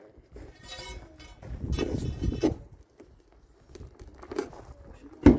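Large tractor tire on its steel rim being manhandled against the hub, scuffing and knocking irregularly, with a sharp loud thump near the end.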